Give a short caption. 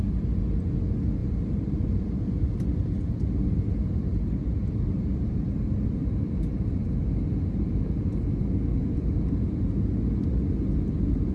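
Jet airliner cabin noise: a steady, even low rumble from the engines and airframe.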